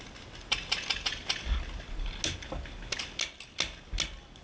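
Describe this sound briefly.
Paintball markers firing across the field: scattered single shots and quick strings of sharp pops.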